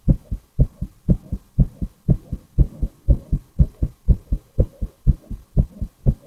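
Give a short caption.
A man's heartbeat, close up: a steady, even rhythm of low thumps.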